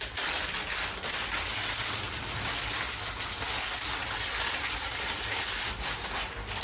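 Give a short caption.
Dried instant ramen noodle block being crushed by hand inside its sealed plastic packet: continuous crinkling of the wrapper and crackling of the breaking noodles.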